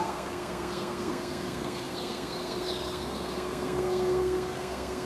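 Small birds chirping outdoors, with a rapid trill of high notes in the middle and a quick high call at the start and again near the end, over a steady faint hum.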